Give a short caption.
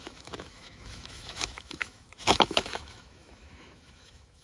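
Stacked thin plastic plant pots clattering as they are nosed and handled.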